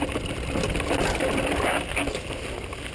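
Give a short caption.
Mountain bike rolling down a loose rocky trail: tyres crunching over stones, with scattered clicks and knocks of the bike rattling over the rocks on top of a steady low rumble.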